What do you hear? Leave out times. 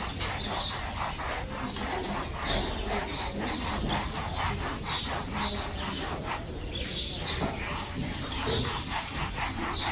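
Curry comb scrubbing over a horse's coat in steady strokes, with small birds chirping on and off.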